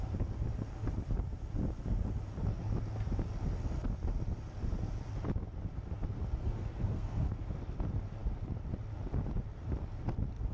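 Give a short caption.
Wind buffeting a GoPro action camera's microphone mounted on a moving road bike: a loud, steady low rumble of wind and road noise at riding speed.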